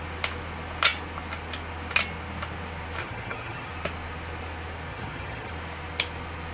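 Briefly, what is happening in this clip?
Scattered light clicks and taps of small metal and plastic office-chair parts being handled and fitted by hand.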